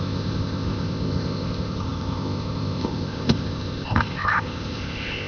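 Small engine of a hydraulic rescue-tool power unit running steadily, with a few short higher-pitched bursts near the end.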